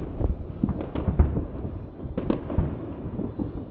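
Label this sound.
fireworks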